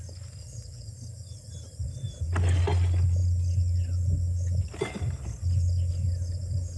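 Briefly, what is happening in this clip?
Steady chorus of insects trilling throughout.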